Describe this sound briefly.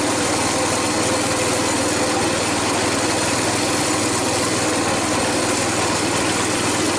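Coleman BT200X mini bike's 196cc single-cylinder four-stroke engine running steadily at light throttle while the bike is ridden, its pitch holding even with no revving.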